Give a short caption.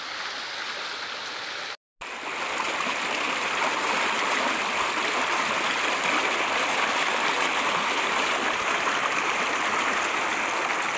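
Shallow mountain stream rushing over rocks close by, a steady water noise.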